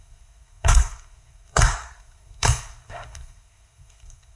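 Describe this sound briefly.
Hands squishing and pressing into thick slime: about a dozen sharp smacks and pops, irregularly spaced, with soft crackling between them as air is squeezed out.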